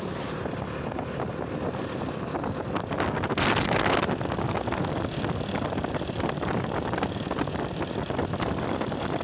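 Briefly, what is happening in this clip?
A vehicle driving along, its engine running under wind rush on the microphone.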